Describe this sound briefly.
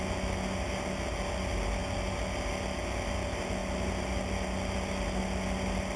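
Small airplane's engine and propeller droning steadily in cruise flight, an unchanging hum with a rushing noise of air beneath it.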